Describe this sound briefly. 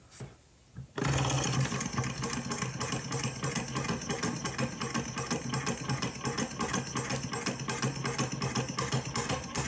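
Small alpha-type hot-air Stirling engine, alcohol-burner fired and still stiff on its first run.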